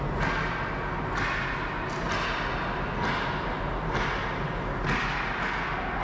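Ice hockey play sounds in an arena: about seven sharp hits from sticks, puck and skates on the ice, each with an echoing tail, over a steady rink rumble.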